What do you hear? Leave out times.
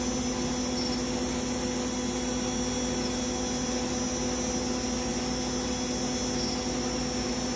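CNC router spindle whining steadily while it cuts through plastic sheet.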